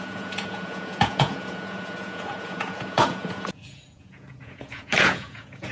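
A few sharp clicks and knocks over a steady hum. The hum cuts off suddenly a little past halfway, and one louder knock follows about five seconds in.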